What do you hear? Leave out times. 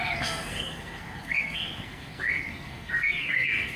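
Several songbirds singing in a dawn chorus: quick, repeated chirping trills overlapping one another.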